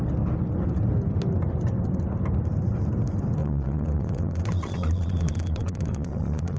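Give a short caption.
Steady rumble of a long-distance bus's engine and tyres on the road, heard from inside the cabin while cruising, the engine note drifting slightly up and down.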